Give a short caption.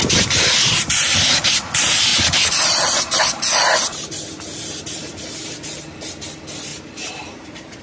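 Compressed-air paint spray gun hissing in short spurts as paint goes onto a hanging brake panel.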